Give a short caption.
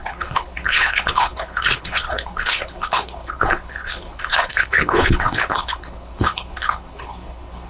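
A Shiba Inu biting and chewing crunchy breaded fried chicken: irregular crunches and mouth clicks, coming in clusters with short pauses between.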